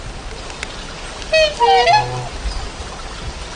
Sintra, gardens around Palácio da Pena - black swans
a couple of friendly black swans playing about and wailing
Sintra, Portugal, 28 September 2013, 13:34